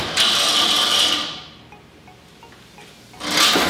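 Wooden upper-cabinet framing being wrenched and pried down from the ceiling: wood cracking, scraping and rattling in two loud spells, the second ending in sharp knocks.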